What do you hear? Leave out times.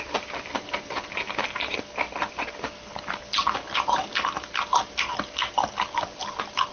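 Close-miked chewing and biting of pan-fried Korean pancakes (jeon): a steady run of small soft crunches and wet mouth clicks.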